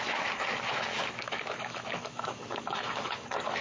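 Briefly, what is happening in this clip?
Maremma sheepdog puppy eating noisily from a plastic tub: a steady, irregular stream of quick crunches, chomps and clicks of teeth and food against the container.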